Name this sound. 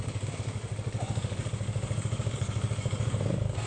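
motorcycle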